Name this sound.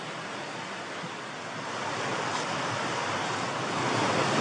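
stream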